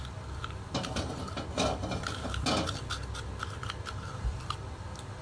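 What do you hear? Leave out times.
Small scissors snipping and paper being handled: irregular small clicks, snips and rubs.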